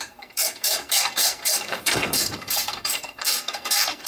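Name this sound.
ratchet wrench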